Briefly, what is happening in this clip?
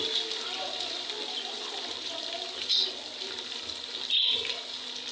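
Ground onion paste sizzling loudly as it hits hot ghee in a cooking pot, being fried to take away its raw taste.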